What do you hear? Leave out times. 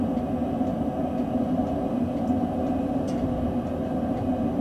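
Electric S-Bahn train standing at a platform, its onboard equipment giving a steady hum, heard from the driver's cab.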